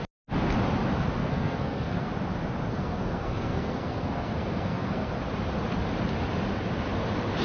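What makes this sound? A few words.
river rapid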